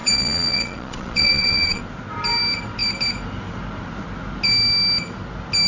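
Wireless alarm control panel beeping: a series of high beeps about half a second long, with a longer gap midway. It is the entry-delay warning after the doorbell zone is triggered while the system is armed, counting down before the panel goes into full alarm.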